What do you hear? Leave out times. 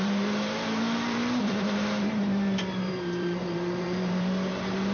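McLaren 12C GT3's twin-turbocharged 3.8-litre V8 heard from inside the cockpit at racing speed. The revs climb and fall again and again as the car accelerates and brakes, with a few short, sharp cracks.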